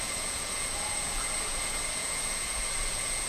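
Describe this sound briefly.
Onion-tomato masala sizzling in a clay pot over a wood fire.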